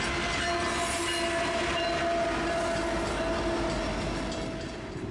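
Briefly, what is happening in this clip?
Mechanical railroad crossing bells ringing with fast, steady strokes at an active grade crossing.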